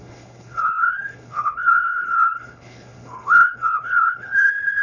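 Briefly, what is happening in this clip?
A person whistling a tune in short phrases, with quick upward slides into some notes and a slight waver on the held ones.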